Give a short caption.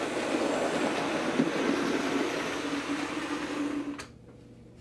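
OO gauge model trains running along the track: a steady whirring electric motor with wheel clatter on the rails.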